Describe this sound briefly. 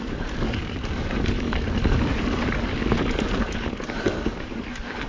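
Norco Sight A2 full-suspension mountain bike ridden along a rocky dirt singletrack: tyres rolling and crunching over dirt and rocks, with the bike rattling and sharp knocks from hits here and there.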